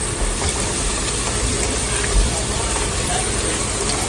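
Mackerel fish cakes shallow-frying in a pan of oil, a steady sizzle.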